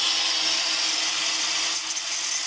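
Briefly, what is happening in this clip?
Clinks and taps as the metal seat frame is handled.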